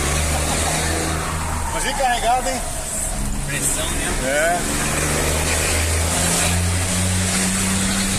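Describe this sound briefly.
Mercedes-Benz 1620 truck's turbodiesel engine pulling through the gears, heard from inside the cab, its pitch climbing and dropping back at each shift. The turbo, fitted with a comb in its intake to make it sing, gives a whistle that falls in pitch each time the throttle lifts, several times over.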